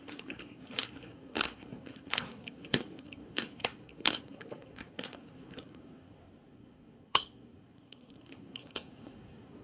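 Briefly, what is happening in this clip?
Close-miked chewing of tanghulu: the hard, glassy sugar coating cracks and crunches between the teeth in many sharp crunches, with softer, wetter chewing of the fruit in between.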